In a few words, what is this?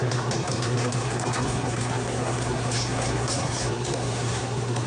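kitchen utensils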